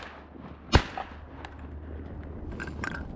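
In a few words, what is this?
shotgun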